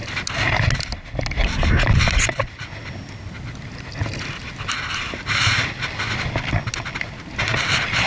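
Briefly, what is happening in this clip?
Water poured from a plastic bottle over a spinning reel, splashing and dripping onto the lake surface beside the kayak.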